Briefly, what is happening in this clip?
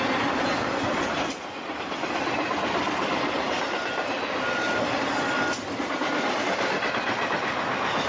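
Intermodal freight train rolling past close by, a steady rush of wheel noise with the cars' wheels clacking over the rail joints.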